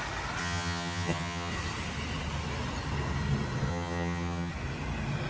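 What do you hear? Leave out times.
Road traffic on a rain-soaked road: car tyres hissing on wet asphalt over a steady low rumble, with a few sharp ticks cutting through.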